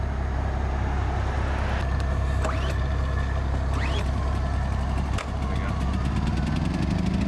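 An engine idling with a steady low hum, with a tone rising in pitch over the last couple of seconds.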